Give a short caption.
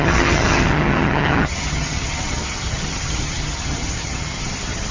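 Compressed-air gravity-feed spray gun hissing steadily as it sprays camo paint through a stencil onto an aluminum boat hull.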